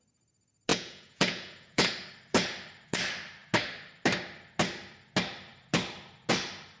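Hammer striking a piece of poplar wood held against a Chevy Tahoe's rear differential pinion yoke, tapping the yoke back onto the pinion shaft. Steady blows at about two a second start about a second in.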